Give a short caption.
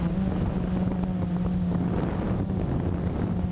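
Blade QX3 quadcopter's electric motors and propellers running in flight, heard close from the onboard camera: a steady buzzing hum whose pitch wavers up and down as the motors adjust.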